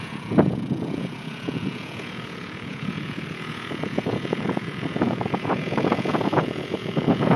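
Small Loncin-built Redcat Baja ATV engine running as the quad rides. There is a sharp knock about half a second in, and rough, crackly noise grows louder from about four seconds in.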